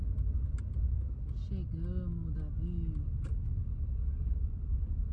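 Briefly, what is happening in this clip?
Steady low rumble of a car's engine and tyres heard from inside the cabin while driving.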